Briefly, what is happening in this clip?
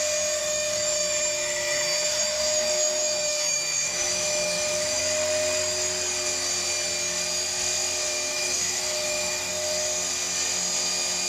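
EXI 450 CF Pro electric RC helicopter hovering low, its Exceed RC Helium 2210 brushless motor and drive gears giving a steady high whine over the hum of the spinning rotor. The pitch wavers slightly as the pilot holds the hover.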